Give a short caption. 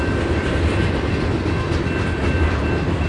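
Covered hopper cars of a freight train rolling past close by: a steady, loud noise of steel wheels on rail with clacking over the joints. A few faint steady high-pitched tones run through it.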